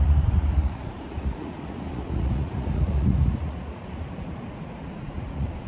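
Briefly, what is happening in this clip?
Wind buffeting the microphone in gusts.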